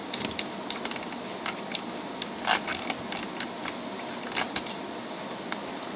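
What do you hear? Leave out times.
Scattered, irregular clicks and taps of a computer mouse and keyboard, fairly faint, over a steady microphone hiss.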